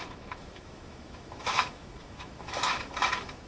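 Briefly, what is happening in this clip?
Small metal washers and hardware clinking and rattling in a plastic parts bin as a hand rummages through them, in several short bursts.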